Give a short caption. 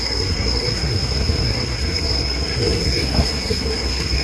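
Enshu Railway 2000-series electric train pulling slowly into the station, its wheels and motors giving a steady low rumble.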